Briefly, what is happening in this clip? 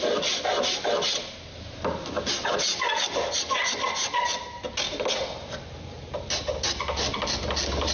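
Hand-held metal scraper scraping old dried PVA wood glue off a wooden bed rail around its square pegs, in runs of short rasping strokes with brief pauses. The old glue is being cleared because dried PVA glue will not bond to new glue.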